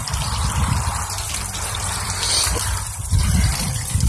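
Water trickling and splashing as thin streams fall from the sluice box's header onto the riffles, running at low water pressure, with a low rumble underneath.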